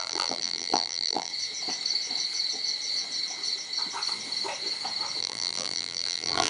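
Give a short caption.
Night insect chorus: crickets or similar insects trilling steadily on two high pitches.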